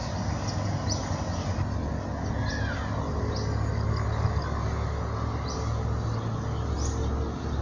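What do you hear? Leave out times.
Steady high-pitched insect drone with short bird chirps scattered throughout, over a low hum.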